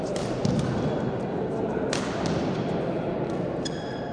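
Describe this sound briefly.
Badminton rally.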